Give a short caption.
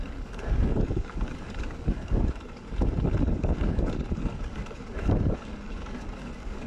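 Mountain bike being ridden off-road: steady rolling and wind noise on the microphone.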